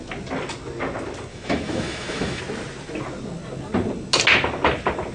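Pool break shot in 8-ball: a sharp crack about four and a half seconds in as the cue ball smashes into the racked balls, followed by a quick flurry of ball-on-ball clicks.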